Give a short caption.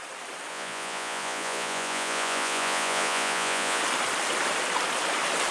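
Shallow, rocky creek running over stones.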